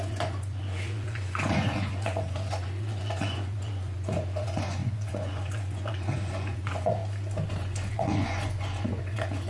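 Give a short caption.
A puppy chewing raw carrot.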